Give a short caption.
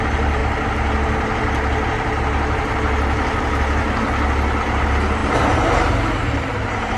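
Heavy diesel truck engine idling steadily, a deep even pulsing hum.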